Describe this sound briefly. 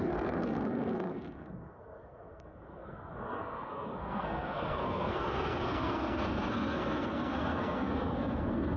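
Jet engine noise from the USAF Thunderbirds' F-16 Fighting Falcons flying past in formation.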